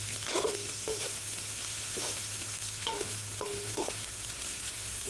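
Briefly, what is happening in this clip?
Diced potatoes frying in oil in a metal kadhai, sizzling, while a metal slotted spoon scrapes and clinks against the pan as they are turned.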